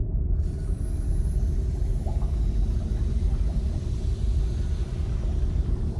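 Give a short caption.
A steady low rumble.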